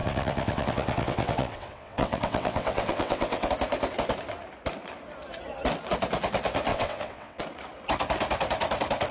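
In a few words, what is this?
gunfire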